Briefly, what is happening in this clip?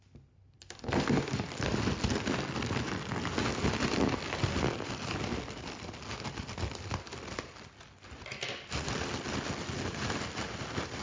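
A foil balloon crinkling and crackling as hands handle and squeeze it, in stretches with short pauses.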